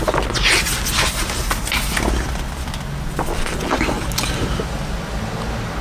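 Paper and card record inserts being handled and pulled out of a vinyl album package: quiet rustling and sliding with a few light clicks and taps.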